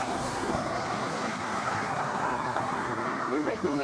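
A box van passing close by on a wet road: loud, steady tyre hiss and engine noise. A voice starts speaking near the end.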